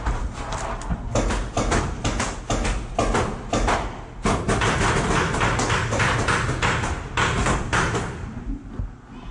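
Paintball markers firing in quick volleys: many sharp pops a second from about one and a half seconds in until near the end, with a short break in the middle.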